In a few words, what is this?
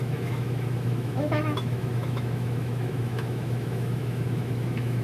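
toddler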